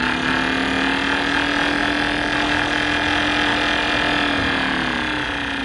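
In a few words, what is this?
cooling fan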